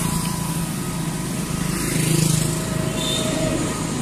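A road vehicle passing close by, its low hum swelling to a peak a little past halfway and then easing off.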